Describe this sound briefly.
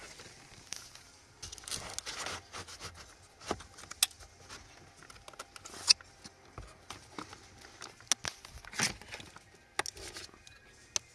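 Irregular clicks, knocks and rustling as a cabin pollen filter's plastic frame is handled and slid into its housing under the dashboard.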